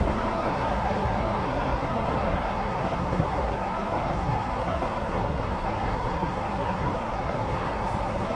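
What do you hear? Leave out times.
Duewag/Kiepe B80D Stadtbahn (light-rail) car in steady running, an even rail-and-running noise.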